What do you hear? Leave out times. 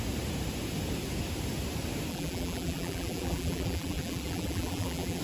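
Shifen Waterfall's wide curtain of white water pouring over its rock ledge: a loud, steady, unbroken rush of falling water.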